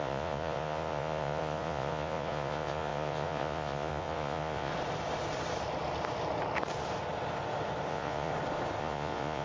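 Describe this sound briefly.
Kenworth semi truck's diesel engine and tyre noise heard inside the cab, running steadily along a gravel road.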